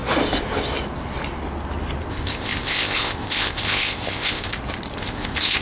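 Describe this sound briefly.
Gloved hands picking up and pulling at a piece of roast chicken on a sheet of aluminium foil.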